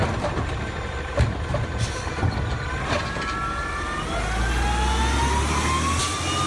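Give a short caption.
Scorpion automated side-loader garbage truck working a cart: air brakes hiss as it stops, and the engine revs and the hydraulics whine, rising and falling in pitch as the arm grabs, lifts and dumps the cart, with knocks from the arm and cart.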